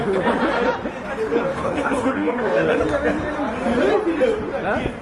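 Several men's voices talking over one another in lively group chatter, with no one voice standing out.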